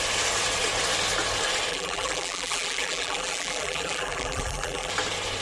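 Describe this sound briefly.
Mutton pieces sizzling in hot oil in a steel pressure cooker as they are stirred and browned with a slotted spoon.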